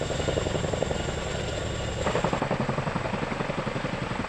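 Chinook tandem-rotor helicopter hovering low, its rotor blades beating in a rapid, even rhythm.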